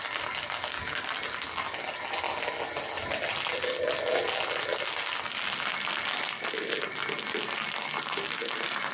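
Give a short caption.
Wet scrubbing of a soap-foamed carpet.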